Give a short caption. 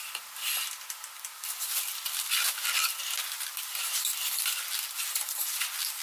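Hand-turned steel auger bit boring into a wooden log: a dense crackling and scraping as the cutting edge shaves the wood and chips break off.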